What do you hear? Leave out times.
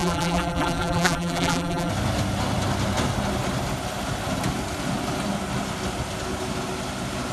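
Massey Ferguson 385's 85 hp four-cylinder diesel engine running steadily under load, driving a PTO wheat-straw chopper whose whirring and blown straw add a steady rushing noise.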